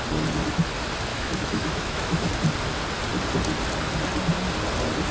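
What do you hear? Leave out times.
Steady rain: a dense hiss with light, scattered drop ticks.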